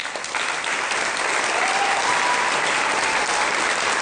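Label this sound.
applause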